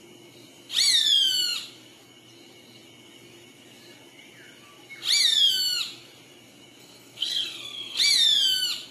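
Roadside hawk calling: three long calls, each falling in pitch, about one, five and eight seconds in, with a shorter call just before the last.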